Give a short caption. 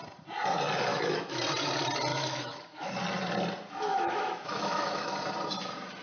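Tiger roaring, several long roars one after another.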